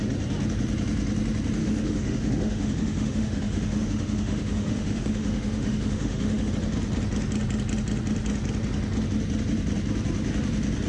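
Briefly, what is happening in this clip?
A Ducati 1098's L-twin engine with a modified exhaust, idling steadily, with other motorcycles idling around it.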